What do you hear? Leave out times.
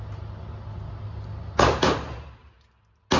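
Canik TTI Combat 9mm pistol fired slow-fire with 124-grain range ammunition.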